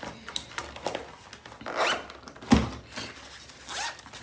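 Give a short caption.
Makeup things being handled while a bag is rummaged through: a few short zipper-like rasps and small clicks and clacks.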